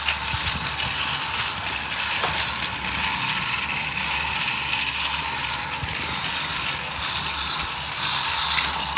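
Battery-powered Thomas the Tank Engine toy train running on plastic track: a steady whirring of its small motor and gears with fine clicking from the wheels, a little louder near the end.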